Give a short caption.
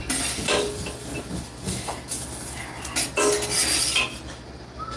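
Metal tongs clacking and scraping on a Weber stainless flat-top griddle as hot dogs are picked up and set on a board, in several separate clatters.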